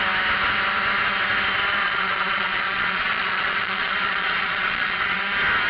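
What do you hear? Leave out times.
Small camera drone's electric motors and propellers whirring, heard through its onboard microphone. The sound is loud and continuous, with a hissing rush and several humming tones that waver slightly in pitch as it manoeuvres.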